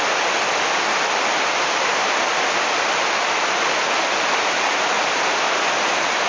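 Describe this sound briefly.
Heavy rain falling on an 80-micron UV plastic greenhouse roof, heard from inside beneath it: a steady, even hiss of drops.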